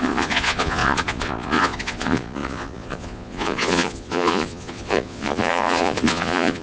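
A wooden spatula scraping small sea snails off rough rock in several noisy strokes, each about a second long. Shells click and clatter as they drop into a plastic bucket.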